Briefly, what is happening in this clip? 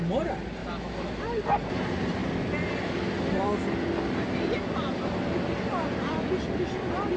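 Minibus driving on a cobblestone road, heard from inside the cabin: a steady low engine and road rumble under people chatting in the background.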